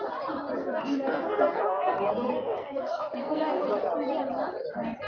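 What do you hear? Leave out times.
Many people talking at once in a large indoor hall: steady crowd chatter with no single voice standing out.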